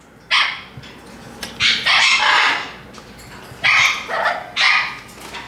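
Double yellow-headed Amazon parrot giving a string of short, harsh squawks, roughly one a second.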